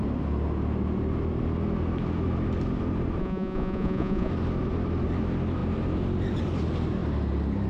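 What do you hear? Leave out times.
Onboard sound of a racing go-kart's engine running steadily at speed over a continuous rush of noise. Its pitch rises and falls gently through the corners.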